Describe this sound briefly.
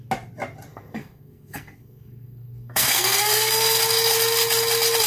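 Small electric blade grinder grinding dehydrated celery into powder: a few clicks as the lid is fitted.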